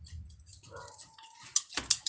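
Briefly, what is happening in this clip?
A knife and fork cutting up a whole roasted chicken on a plastic cutting board: irregular clicks, scrapes and tearing as the blade and fork work through skin and meat and hit the board.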